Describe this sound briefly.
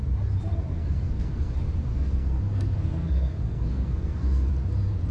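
Busy city-plaza ambience: passers-by talking in the crowd over a steady, uneven low rumble.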